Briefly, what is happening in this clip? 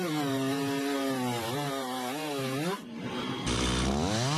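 Stihl two-stroke chainsaw with a 20-inch bar, mounted in a Granberg Alaskan chainsaw mill, running at high revs as it rips a log lengthwise into a slab. Its pitch sags and recovers with the load.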